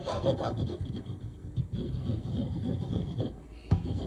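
Glue being spread over paper with the tip of a glue bottle: quick back-and-forth scratchy rubbing strokes. A single sharp tap comes a little before the end.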